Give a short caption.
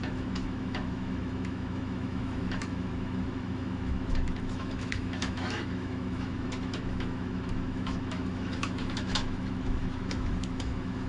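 Electrical wires being worked by hand through a wooden cabin wall.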